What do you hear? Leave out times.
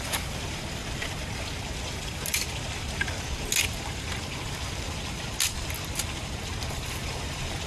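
Dry twigs and sticks snapping and clattering as kindling is broken up by hand and dropped into a clay tandoor.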